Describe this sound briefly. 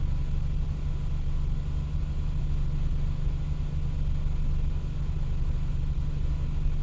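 Steady low rumble of a firefighting tug's diesel engines running.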